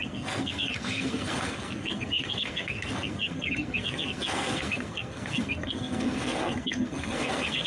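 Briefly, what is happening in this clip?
A group of young chicks peeping continuously, many short high cheeps overlapping, while they feed from a plastic feeder. Scattered sharp taps come through as they peck at the feed in the tray.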